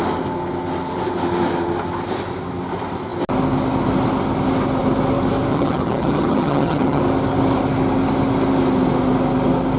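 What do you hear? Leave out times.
Zetor 8011 tractor's four-cylinder diesel engine running steadily under load, driving an SKPU 220 forage harvester that chops standing corn for silage.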